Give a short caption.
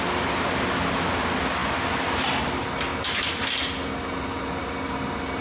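Thermoforming machine running through its cycle as its upper platen rises.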